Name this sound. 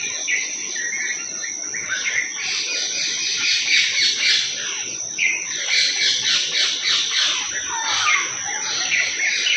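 bird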